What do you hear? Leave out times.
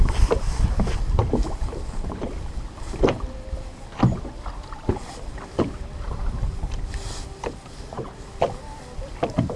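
Small waves lapping and slapping against the side of a fishing boat's hull.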